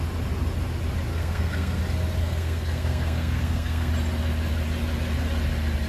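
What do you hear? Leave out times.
Heavy diesel engine revving up.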